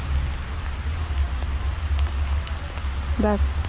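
Rain falling: an even hiss with faint scattered ticks of drops, over a steady low rumble.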